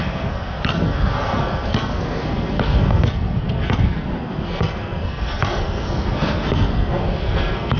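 Nike True Grip basketball bouncing, about ten sharp bounces roughly a second apart at an uneven pace, over a steady low rumble.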